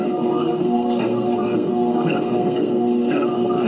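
A treadmill running with a steady motor hum and a rhythmic squeak about twice a second as its belt is walked on.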